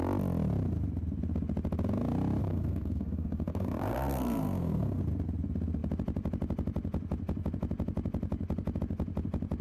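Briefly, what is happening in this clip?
Bajaj Pulsar's single-cylinder engine breathing through a small aftermarket Akrapovic-style GP silencer, idling and revved in several short blips.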